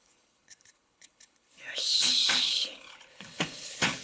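Handling noise of a small wooden model ship hull: faint clicks and taps, then a louder rubbing rush about two seconds in, and a couple of sharp knocks near the end as the hull is set down on its wooden stand.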